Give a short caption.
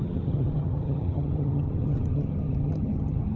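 Low rumble of road traffic.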